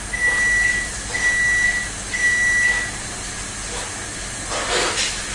Kitchen noises microwave
6 minutes 20 secs of Lunch time Kitchen noises with cooking eggs, microwave open close and use, gas hiss, mugs clings, light washing up noises open drawers reset pans, cups and mugs
clings, cooking, eggs, gas, hiss, Kitchen, microwave, mugs, up, washing